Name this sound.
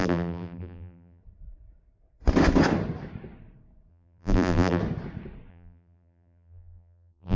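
rifle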